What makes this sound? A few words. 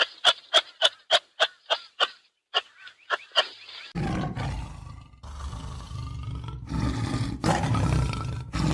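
animals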